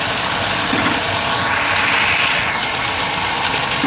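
Pork cooking without oil in a steel pot on a gas burner, its liquid bubbling and sizzling with a steady hiss. A spoon taps lightly once or twice.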